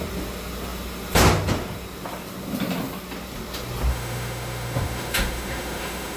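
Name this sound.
cupboard door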